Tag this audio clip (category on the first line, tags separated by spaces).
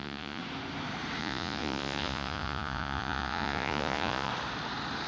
Soundscapes > Urban
car engine vehicle